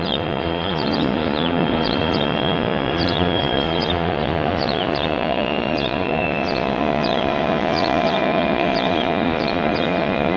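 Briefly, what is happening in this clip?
Diesel locomotives of a coal train approaching on the mainline, their engines and the rumble of the train growing steadily louder.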